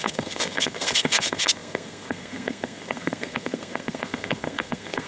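Stylus tapping and scratching on a tablet screen while handwriting. There is a dense run of quick strokes over the first two seconds, then sparser light ticks.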